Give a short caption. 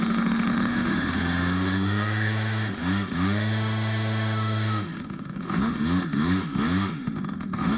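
Engine of a large RC aerobatic propeller plane running on the ground. It climbs in pitch in steps as it is throttled up.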